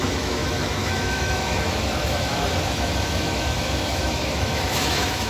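Commercial bakery oven running with a steady low hum and rushing noise from its motor and fan.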